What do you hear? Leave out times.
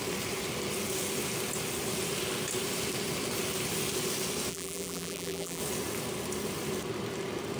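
Bok choy sizzling steadily as it is stir-fried in a stainless steel pan, with scattered light clicks of chopsticks and a wooden spatula turning the leaves.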